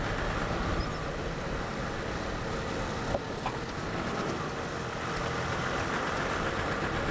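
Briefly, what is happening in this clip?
Jeep driving along a sandy dirt track, heard from inside the cab: steady engine and road noise with a few light knocks.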